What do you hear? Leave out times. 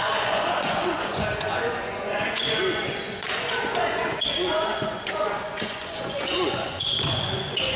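Sports shoes squeaking on a wooden hall floor as a player moves about the court: several short, high squeaks, with sharp knocks and thuds and indistinct voices echoing in the large hall.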